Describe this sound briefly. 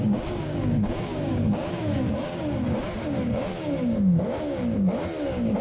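Superbike engines revved hard while parked, in quick repeated throttle blips that each rise and fall sharply, often overlapping.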